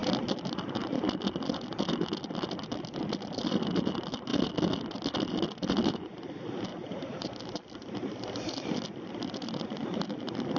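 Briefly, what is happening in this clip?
Wind and road noise on a moving action camera's microphone, swelling and falling unevenly, with frequent small knocks and rattles.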